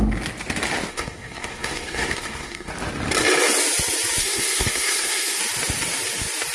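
A plastic bag of frozen diced onions crinkles as it is handled and tipped. About three seconds in, a loud, steady sizzle starts suddenly as the frozen onions hit the hot vegetable oil in the pan.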